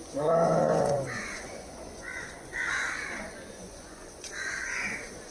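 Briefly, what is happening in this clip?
Birds calling outdoors.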